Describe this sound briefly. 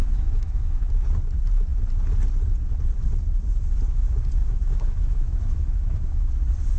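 Jeep Wrangler Rubicon driving along a rocky gravel trail: a steady low rumble of engine and tyres on gravel, with some wind on the microphone.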